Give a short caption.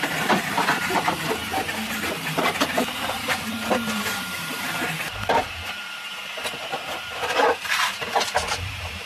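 Light clicks and knocks of hollow 3D-printed plastic model-aircraft parts being handled and set down on a workbench.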